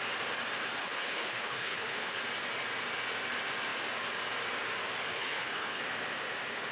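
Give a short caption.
Band resaw running steadily among sawmill machinery.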